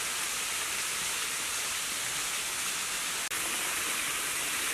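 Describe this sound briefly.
Steady rush of a small waterfall pouring into a pool.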